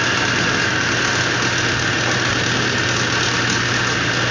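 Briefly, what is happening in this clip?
Wood lathe's three-phase motor running steadily on a single-phase 220 V supply.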